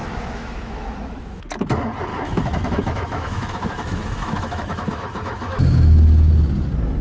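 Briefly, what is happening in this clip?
Old Audi 80's engine being cranked over by the starter again and again while the accelerator pedal is pumped.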